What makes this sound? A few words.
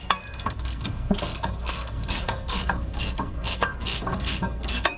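ratchet wrench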